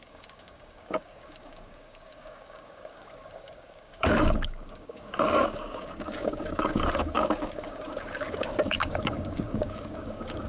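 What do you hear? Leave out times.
Underwater speargun shot.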